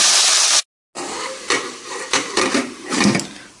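Spinach sizzling in a hot pan, cut off under a second in; then a few light clinks and knocks of a glass lid being set on the pan.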